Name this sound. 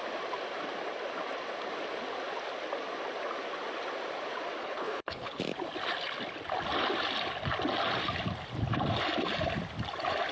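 wading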